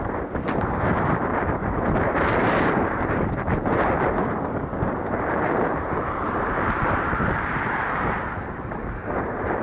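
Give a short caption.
Wind buffeting the microphone in long gusts that swell and fade.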